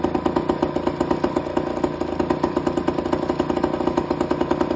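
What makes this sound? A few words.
chainsaw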